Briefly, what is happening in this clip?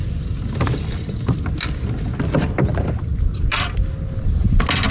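Scattered knocks and clicks of fishing gear and the hull being handled aboard a kayak.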